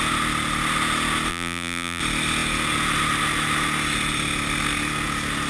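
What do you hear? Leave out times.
Honda TRX400EX sport quad's single-cylinder four-stroke engine running under way, heard from the rider's seat.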